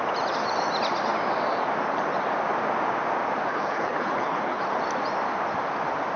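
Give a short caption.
Steady outdoor background noise, an even hiss with no clear source, with a few faint bird chirps.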